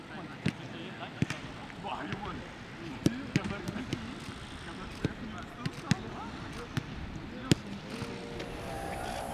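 A football being kicked and headed between players: sharp, separate thuds at irregular intervals, about one or two a second, with voices calling in the background.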